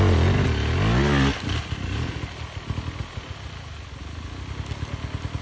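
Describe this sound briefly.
Enduro dirt-bike engine under hard, uneven throttle as it claws up a steep, muddy climb.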